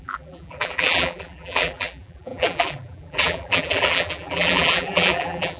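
Rooster pecking at the ground, an irregular run of sharp taps and rustles, some in quick pairs.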